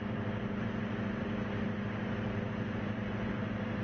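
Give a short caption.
Piston engine and propeller of a single-engine high-wing light aircraft running steadily in level flight, a constant drone heard from inside the cabin.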